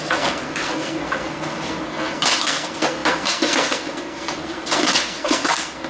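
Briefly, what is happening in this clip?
Steel plate armour (helm, breastplate, pauldrons and arm plates) clanking and rattling irregularly as the wearer moves in it, over a steady low hum.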